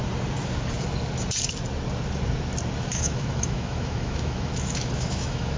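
Small metal pieces jingling in several short, light bursts, the loudest about a second in, over a steady low hum.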